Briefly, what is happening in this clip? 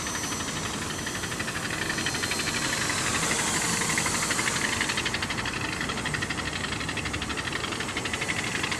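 T380 multirotor drone in flight.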